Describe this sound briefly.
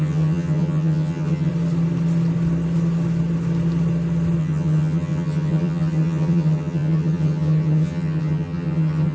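A loud, steady mechanical hum on one low tone, with green beans and minced beef being stirred in a non-stick wok with a spatula.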